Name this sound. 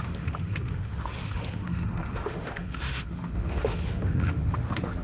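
kayak paddle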